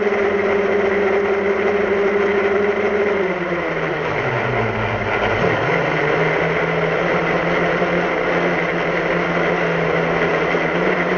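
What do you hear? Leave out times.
DJI Phantom quadcopter's motors and propellers buzzing steadily, heard up close through the camera it carries.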